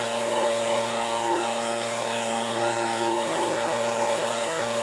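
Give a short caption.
Leaf blower running at a steady speed, an even drone with a rush of air.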